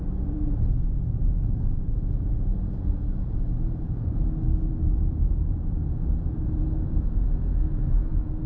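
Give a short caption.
Car driving in city traffic: a steady low rumble of engine and road noise.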